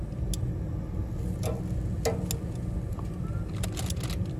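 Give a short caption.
Scattered light clicks and taps of a utensil against a portable grill's wire grate as strips of tocino are laid on, over a steady low rumble.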